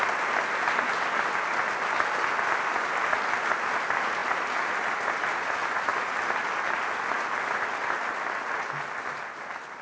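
A large audience applauding steadily, the clapping fading away over the last couple of seconds.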